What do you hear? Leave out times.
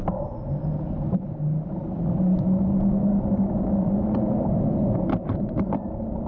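Riding noise from a bicycle on a rail trail: wind rushing over the microphone and tyres rolling, with a steady hum and a few sharp knocks from bumps.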